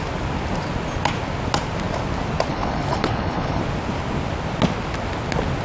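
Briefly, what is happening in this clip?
Wood campfire crackling.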